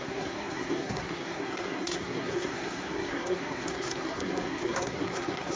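Steady machine hum with a few faint clicks as a SAS cable and its plastic plug are handled and fitted to the server's backplane connector.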